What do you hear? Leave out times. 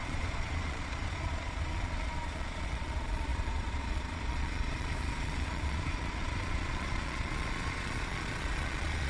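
Yamaha MT-03's 660cc single-cylinder engine running on the move, its note slowly rising and falling.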